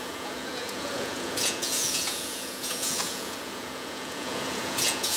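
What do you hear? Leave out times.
Liquid pouch packing machine running.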